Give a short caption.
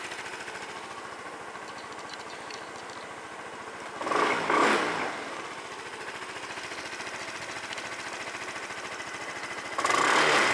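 A 2017 Yamaha Cygnus X SR scooter's 125 cc single-cylinder four-stroke engine idles steadily.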